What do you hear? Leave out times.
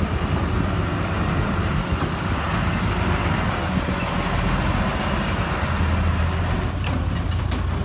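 Diesel engine of a Caterpillar hydraulic excavator running steadily as it digs and loads dirt into a dump truck.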